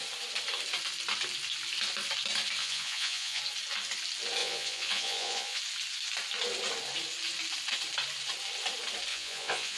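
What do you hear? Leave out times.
Small puti fish (pool barbs) deep-frying in hot oil: steady sizzling with a dense crackle of popping oil.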